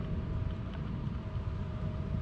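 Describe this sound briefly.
City street ambience: a steady low rumble with a constant humming tone over it and a few faint clicks.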